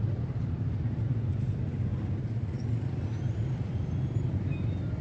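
Steady low rumble of motor vehicles and traffic noise.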